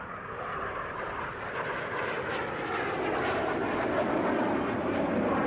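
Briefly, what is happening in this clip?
Yakovlev Yak-130 jet trainer's twin turbofan engines roaring in a display pass.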